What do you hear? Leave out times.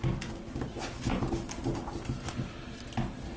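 A deck of sleeved playing cards being shuffled by hand. The cards make soft, irregular clicks and slaps as the packets are pushed together.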